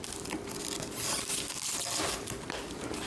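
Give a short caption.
Foam packing sheets and plastic wrap being cut with scissors, torn and crumpled, in irregular bursts of crinkling and rustling.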